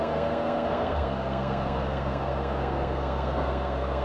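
Can-Am Spyder three-wheeled motorcycle riding at cruising speed: a steady engine hum under road and wind noise. The engine note changes about a second in.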